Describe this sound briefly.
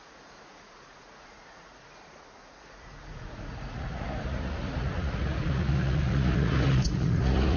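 Racing quad bike engines on a dirt track.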